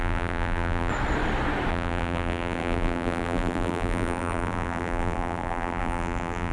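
Road traffic noise: a steady wash of car sound with a low rumble, swelling slightly around the middle as a vehicle passes.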